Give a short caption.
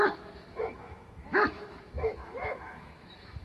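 Central Asian shepherd dog barking: about six single barks, unevenly spaced.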